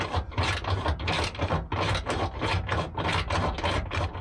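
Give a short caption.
Land Rover LR3/LR4 spare-tire hoist being hand-cranked, its cable reel winding the spare up: a rapid, uneven run of mechanical clicking and rasping.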